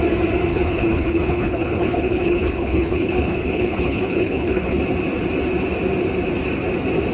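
Tokyo Metro 13000 series subway train running between stations, heard from inside the passenger car: steady wheel-and-track running noise with a steady hum underneath.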